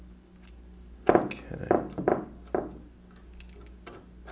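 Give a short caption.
Small metallic clicks and clinks of a screwdriver and screw working against a mechanical calculator's metal frame as the screw is driven in.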